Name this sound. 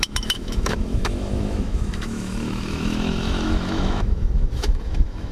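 motorcycle engine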